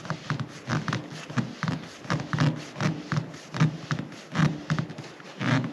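A white PVC threaded fitting being screwed by hand onto a plastic tank's threaded outlet, the threads wrapped in tape and coated with pipe dope: an irregular run of short scrapes and creaks, about three a second, with each twist of the fitting.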